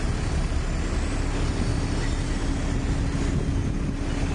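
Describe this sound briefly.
Heavy diesel machinery running steadily.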